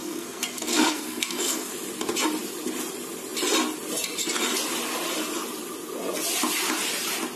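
A ladle stirring and scraping a spiced biryani masala as it fries in oil in a metal pot: a steady sizzle with repeated scrapes of the ladle against the pot.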